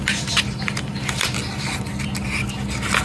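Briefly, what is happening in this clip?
Small stones and their packaging handled by hand.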